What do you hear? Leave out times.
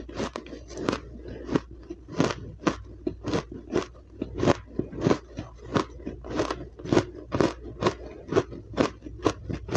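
Refrozen crushed and powdery ice being bitten and chewed, close to the microphone.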